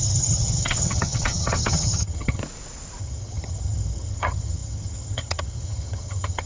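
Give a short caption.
Insects chirring steadily and high in the background, with scattered sharp taps and knocks from hand work on bamboo strips being fixed to the entrance.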